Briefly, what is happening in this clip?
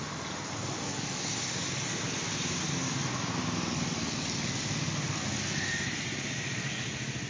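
Road traffic on a wet road: motorcycle and car engines swelling and fading as vehicles pass one after another, over a steady hiss of tyres on wet asphalt.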